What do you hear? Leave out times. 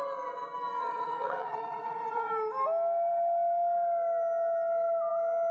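A chorus of many gray wolves howling together: long overlapping howls at different pitches, some sliding up and down.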